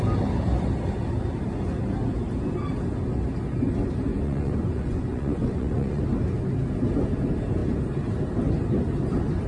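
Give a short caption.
Seoul Metro Line 1 electric train running along the track, heard from inside the car.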